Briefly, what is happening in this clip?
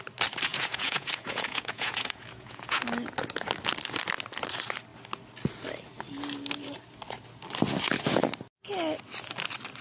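Foil blind-bag packet crinkling and tearing in irregular bursts as it is torn open and handled.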